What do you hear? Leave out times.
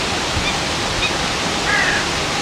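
Steady outdoor background hiss with faint bird calls: a few short high chirps.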